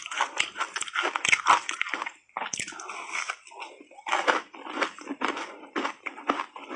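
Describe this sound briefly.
Close-miked biting and chewing of reshaped ice coated in matcha powder: dense, irregular crunching and cracking as the ice is bitten into and ground between the teeth, with brief lulls between mouthfuls.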